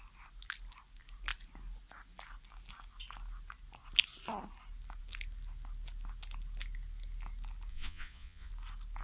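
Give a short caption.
Chihuahua eating a banana, licking and chewing with many quick wet mouth clicks and smacks.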